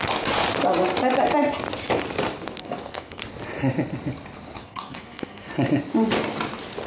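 Crinkling and rustling of a wrapper or bag being handled, a run of short crackles and clicks, with voices heard in between.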